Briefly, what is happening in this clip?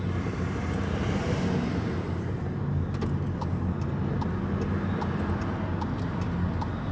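Car driving through town, heard from inside the cabin: steady engine and road rumble.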